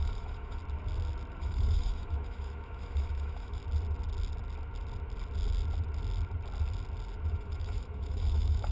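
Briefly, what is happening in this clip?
Cabin noise of a BMW sedan being driven: a steady low rumble of road and engine noise that swells and fades, with a faint engine tone that slides up and down as the revs change a few times.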